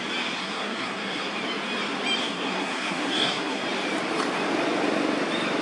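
Steady outdoor background noise with a few short, high, falling chirps, two of them about a second apart near the middle.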